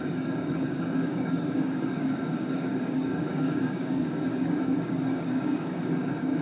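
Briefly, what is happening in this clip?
Gas burner firing a small homemade foundry furnace built from an old gas cylinder, with flames venting from its top: a steady, even roar of burning gas.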